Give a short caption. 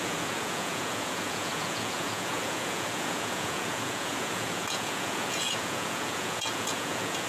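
A steady rushing hiss.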